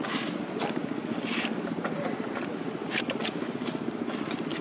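Light rustles and clicks of macaques moving over dry leaves on bare ground, over a steady low background hum.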